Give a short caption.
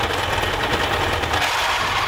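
Metal lathe running with a steady mechanical hum.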